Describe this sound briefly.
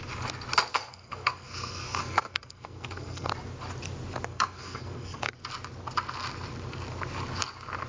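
Broken glass shards swept with a bristle brush into a dustpan on a hard bench top: irregular small clinks and scrapes of glass, over a low steady hum.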